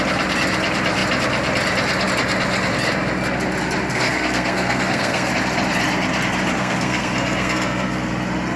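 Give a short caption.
Massey Ferguson 6028 compact tractor's engine running steadily under load as it drives a multi-crop harvester through the soil, with a continuous rattle from the harvester's digging mechanism.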